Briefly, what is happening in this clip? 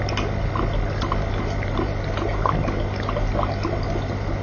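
Aquarium water trickling and bubbling steadily, with a low steady hum underneath: the sound of the tank's filtration running.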